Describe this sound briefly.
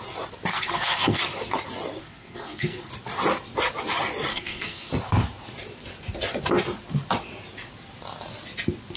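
Paper being handled with light taps and rustles.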